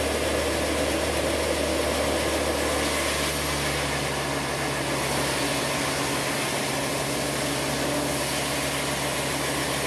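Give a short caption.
Band sawmill running with a steady, loud machine hum while a log on the carriage is pushed through the blade. The low part of the hum dips and recovers a few times through the run.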